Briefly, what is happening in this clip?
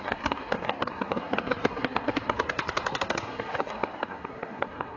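Fireworks fired in rapid volleys.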